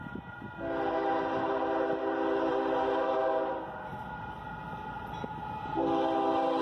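Air horn of an approaching Union Pacific locomotive sounding for a road crossing: one long chord blast of about three seconds starting about half a second in, a pause, then a second, louder long blast starting near the end as the train nears.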